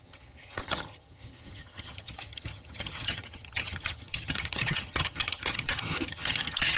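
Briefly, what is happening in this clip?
Rusty diecast Ferrari F50 model car being taken apart by hand: scattered sharp clicks, knocks and rattles of its metal and plastic parts, with scratchy rubbing as pieces are pried loose.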